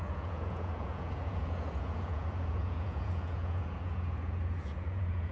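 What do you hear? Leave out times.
Steady low motor rumble under a broad hiss of outdoor noise.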